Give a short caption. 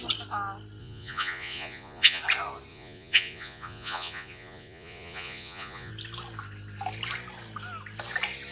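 Water splashing in a steel basin as a baby macaque is washed, with a few sharp splashes standing out.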